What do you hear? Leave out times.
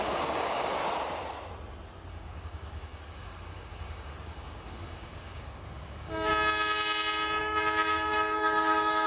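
NSW 421 class diesel locomotive's horn sounding a long multi-note blast, its pitch sliding down as the locomotive passes.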